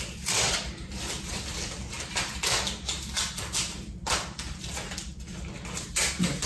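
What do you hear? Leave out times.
Blue painter's tape being pulled off the roll and torn into strips: a series of short, sharp rips and crackles at irregular intervals.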